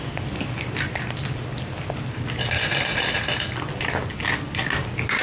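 Toy poodle eating dry kibble from a plastic slow-feeder bowl: faint crunching and chewing with small clicks, busiest about three seconds in. A sharp click near the end.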